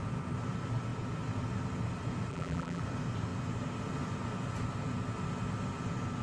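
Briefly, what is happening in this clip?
New Jersey Transit multilevel commuter train standing at the platform, its locomotive and cars giving off a low, steady hum with a thin, steady whine above it.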